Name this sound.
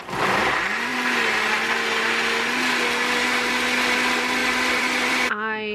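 blender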